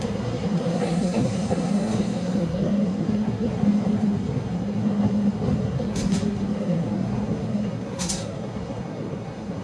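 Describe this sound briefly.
KiHa 40 diesel railcar heard from inside the cab: the engine drones steadily and the wheels click over the rail joints.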